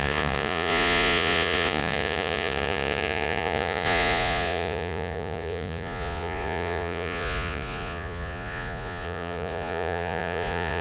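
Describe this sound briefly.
Supercharged engine of a VH Commodore burnout car revving hard through a burnout, with tyres spinning on the pad.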